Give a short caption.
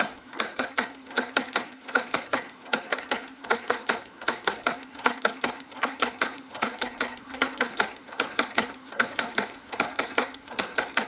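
Graphic Whizard numbering machine running, with a rapid, even mechanical clatter over a steady hum.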